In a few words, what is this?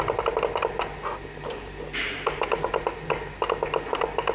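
robot arm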